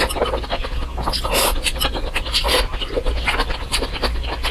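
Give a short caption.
Close-miked chewing and biting of someone eating braised pork belly (hong shao rou) with glass noodles.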